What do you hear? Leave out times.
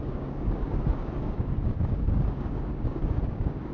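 Heavy wind buffeting on a sponge-covered microphone, an unsteady low rumble, over the steady running of a Yamaha Ténéré 700's parallel-twin engine as the motorcycle cruises at road speed in a strong, gusty side wind.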